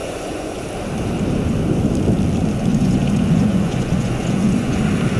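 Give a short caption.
Wind rumbling on the microphone.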